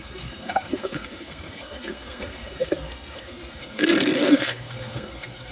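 Motor-driven toothed jawbone of a kinetic steel-and-bone sculpture scraping its teeth across a bone: a few light clicks about half a second in, then one short harsh rasp of about half a second some three and a half seconds in.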